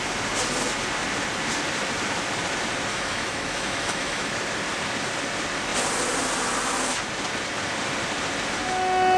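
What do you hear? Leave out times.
A wide belt sander running with a steady rushing noise.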